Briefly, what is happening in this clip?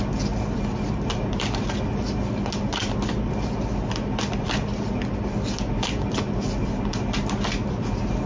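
Tarot deck being shuffled by hand.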